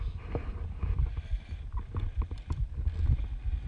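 Metal carabiners and a cable pulley clicking, clinking and scraping on a steel safety cable, with a few short ringing clinks, over a continuous low rumble of handling noise on the microphone.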